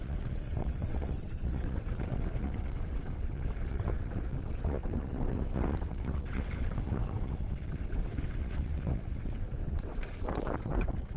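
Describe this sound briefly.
Wind buffeting the action camera's microphone on a fast mountain-bike descent, over the rumble of tyres on a dry dirt trail. Short rattles and clicks from the Scott Voltage 720 come through now and then.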